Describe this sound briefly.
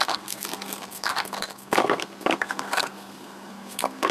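Muesli's plastic inner bag crinkling and muesli pouring out.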